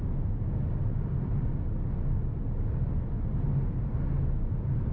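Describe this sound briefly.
Mercedes-Benz Actros 1851 truck's straight-six diesel running steadily while driving, a low rumble heard from inside the cab.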